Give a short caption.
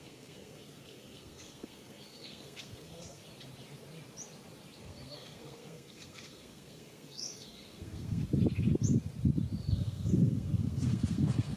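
Birds chirping outdoors, with short high calls scattered throughout.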